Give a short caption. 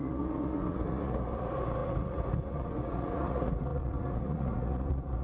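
Porsche Cayman 987.2's 2.9-litre flat-six heard from inside the cabin, driven hard.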